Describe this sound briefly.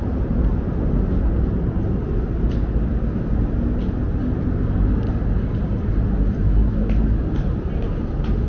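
Busy city street ambience: a steady rumble of traffic with indistinct voices of passers-by.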